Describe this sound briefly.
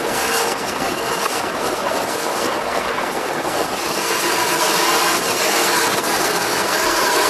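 Tractor-driven Kobashi Gaia XRS751 levee-plastering machine at work, its PTO-driven rotary disc and plastering drum churning wet mud into the paddy levee over the tractor engine's steady running.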